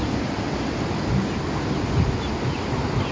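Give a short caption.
Waterfall rushing steadily: an even hiss of falling water, with low, uneven rumbling underneath.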